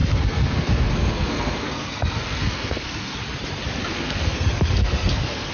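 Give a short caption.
Heavy rain falling steadily, with gusts of wind rumbling on the microphone and a few sharp ticks of drops landing close by.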